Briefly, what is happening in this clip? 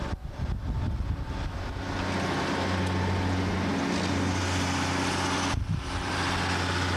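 Diesel engine of a DE II diesel-electric multiple unit running with a steady drone as the railcar pulls away and runs past along the track.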